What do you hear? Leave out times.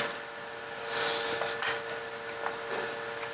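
Close-up mukbang eating sounds.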